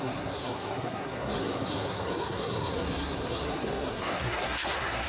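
Steady outdoor noise at a trout rearing pond, with a bird chirping faintly over and over. A few sharp splashes come near the end as fish snatch floating feed pellets at the surface.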